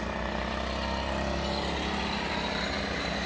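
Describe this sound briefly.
Go-kart engines running on the circuit: a steady, loud drone, with faint rises and falls in pitch as the karts accelerate and pass.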